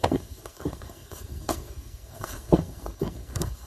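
Handling noises as straps and a kayak cart are worked on a plastic kayak hull: a run of irregular clicks and knocks, the sharpest one about three-quarters of the way through.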